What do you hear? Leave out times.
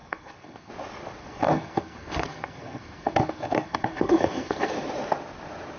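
A small paper toy box and a printed card handled in the hands: bursts of rustling, with a few sharp clicks and taps as the box is turned over.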